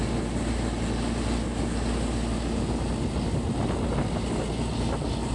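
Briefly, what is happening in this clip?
Tractor-driven groundnut thresher running steadily while threshing groundnut. The Mahindra tractor's diesel engine and the thresher's spinning drum and blower make one continuous, loud mechanical noise.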